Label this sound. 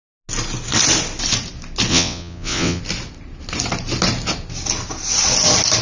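scissors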